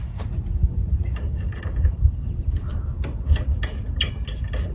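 Small metal clicks and ticks of bolt hardware and a steel cultivator tine being handled and fastened to the steel tool bar of a Hoss double wheel hoe. They come irregularly, more often in the second half, over a steady low rumble.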